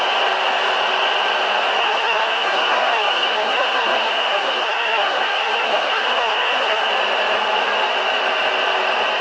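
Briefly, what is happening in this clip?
Steady roar of a large stadium crowd shouting and cheering. It starts abruptly and holds at a constant level throughout.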